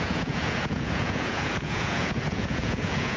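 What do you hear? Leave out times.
Temple fireworks barrage (vedikettu): a dense, unbroken run of explosions that blur into one loud rumble, with many sharp cracks on top.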